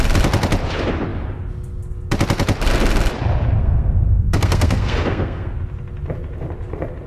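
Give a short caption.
Repeated long bursts of rapid machine-gun fire with a heavy low rumble.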